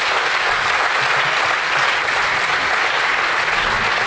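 A large seated audience clapping in steady applause.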